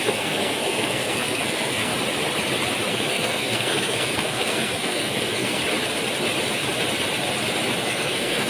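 Small waterfall in a rocky mountain stream rushing steadily: an even, unbroken noise of falling white water.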